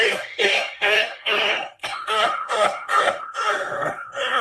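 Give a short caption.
A man making a rapid run of harsh, throaty vocal noises, about a dozen in a row, the last two longer and more voiced.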